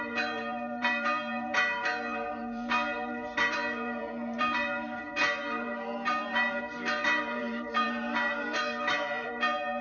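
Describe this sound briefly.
Church bells ringing continuously.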